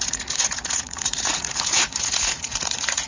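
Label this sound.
card pack wrapper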